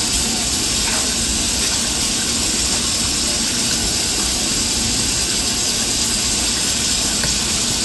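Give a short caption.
Pot of chili simmering in an enamelled Dutch oven, a steady sizzling hiss with a few faint clicks of the stirring spoon.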